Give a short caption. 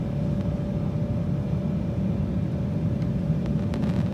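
Steady cabin noise inside an Embraer regional jet on approach.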